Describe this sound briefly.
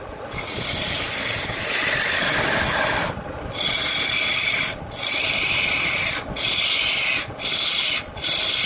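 Turning tool cutting a spinning redwood blank on a wood lathe, shavings peeling off the wood.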